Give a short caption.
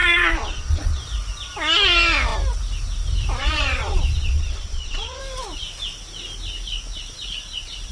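Kitten meowing.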